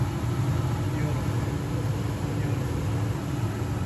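Jandy LRZ325 gas pool heater firing, its burners running with a steady low rumble and a steady hum. The burners have just lit on hot-surface ignition now that the defective gas valve has been replaced.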